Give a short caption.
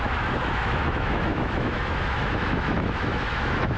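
Loud, steady wind noise buffeting the microphone, from a bicycle moving at racing speed.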